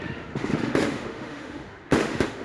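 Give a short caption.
Fireworks going off.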